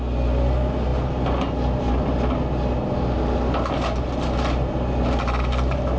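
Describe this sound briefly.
A Link-Belt excavator's diesel engine runs with a steady low hum while the machine's arm tears into the roof and walls of a brick house. Wood cracks and splinters and debris crunches again and again throughout.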